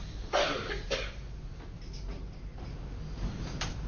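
A person coughing twice in quick succession, a sharp cough about half a second in and a weaker one about half a second later. A single sharp click comes near the end.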